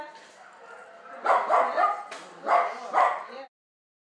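Husky–malamute–collie mix dog vocalising: a faint whine, then two loud bursts of yelping barks about a second apart. The sound cuts off just before the end.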